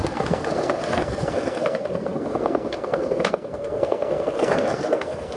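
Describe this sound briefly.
Skateboard wheels rolling on a concrete sidewalk: a steady rumble with a few sharp clacks.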